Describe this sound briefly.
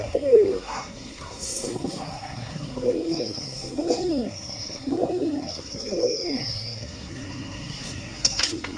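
Sialkoti high-flyer pigeons cooing over and over in a wire-mesh loft.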